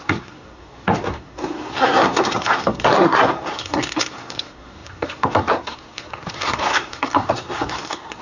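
Plastic clamshell cartridge packs and rolls of vinyl being handled on a table, with rustling and clacking. There is a sharp click about a second in, then stretches of rustling.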